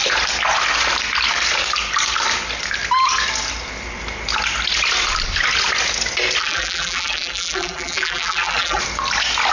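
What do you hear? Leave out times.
Water splashing and dripping as a baby monkey is rinsed and rubbed by hand over a plastic basin.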